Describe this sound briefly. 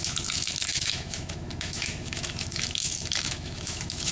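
Plastic candy wrapper crinkling and crackling as fingers handle a sour candy tin and peel a wrapped hard candy open: irregular crackles and clicks.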